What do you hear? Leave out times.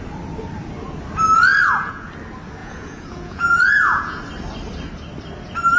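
Male Asian koel calling.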